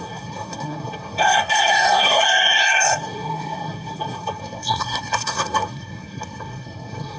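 Australorp rooster crowing once, loud and under two seconds long, about a second in, followed by a few short clucks from the flock.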